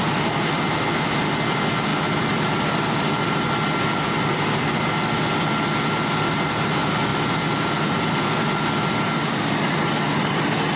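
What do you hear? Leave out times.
Fire engine pumps running steadily, with the hiss of a high-pressure firefighting water jet from a hose and ground monitor.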